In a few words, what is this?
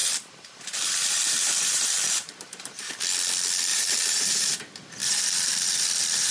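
impact wrench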